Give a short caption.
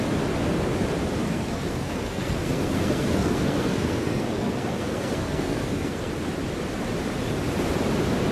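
Ocean surf breaking on a beach.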